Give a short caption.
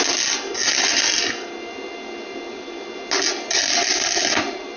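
Stick (arc) welder striking and burning short tack welds on steel tube.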